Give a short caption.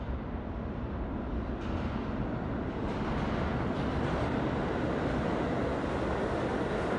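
A stainless-steel New York City subway train coming into an underground station and running past on the far track without slowing.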